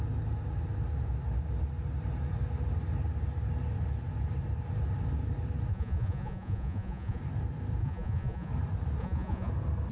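A pickup truck's engine running with a steady low rumble. The sound shifts abruptly near the end.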